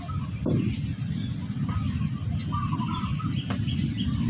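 A steady high insect drone with birds chirping and twittering over it, and one sharp tap about half a second in.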